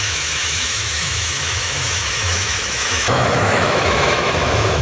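Oxy-acetylene cutting torch hissing steadily as it cuts metal; about three seconds in the hiss gives way to a rougher, lower rushing of the open flame. A steady low hum runs underneath.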